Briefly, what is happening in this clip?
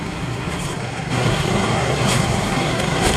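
Masport petrol rotary lawn mower running steadily while a leafy branch is pushed into its deck, the blade shredding it in two spells of loud, harsh noise.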